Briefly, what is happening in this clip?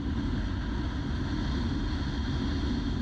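Police motorcycle running at highway speed, with wind rushing over the microphone, steady throughout.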